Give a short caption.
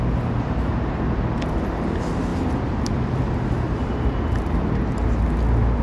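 Steady low rumble of distant road traffic.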